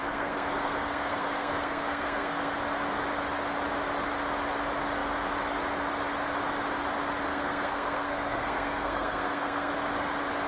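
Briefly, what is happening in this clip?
Steady background noise: an even hiss with a constant low hum, unchanging throughout and with no distinct events.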